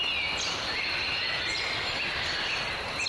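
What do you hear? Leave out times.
Several birds chirping and calling, with many quick downward-sweeping calls and a thin steady high tone over a background hiss.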